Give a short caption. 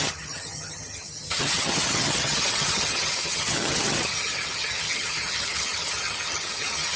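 CNC plasma cutter's torch arc cutting 2 mm hot-rolled steel plate.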